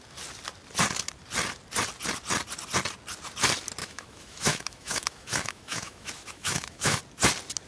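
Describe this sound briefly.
A striker scraped repeatedly down a ferrocerium fire steel over damp grass and leaf tinder.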